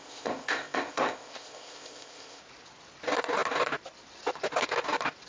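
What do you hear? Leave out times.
Chisel struck with a small mallet while chopping waste out of a groove across a board.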